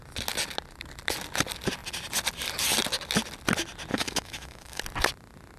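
Dry grass scratching, crackling and scraping right against the camera's microphone as the grounded camera is jostled. It comes as a run of sharp clicks and scratches that stops suddenly about four and a half seconds in.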